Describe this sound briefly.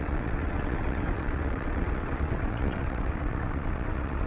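Steady engine rumble, like a machine idling. A few light knocks come from the steel slump cone and scoop being handled.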